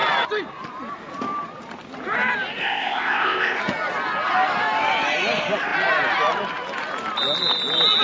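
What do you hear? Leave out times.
Football crowd and sideline voices shouting and cheering together, with two long whistle blasts.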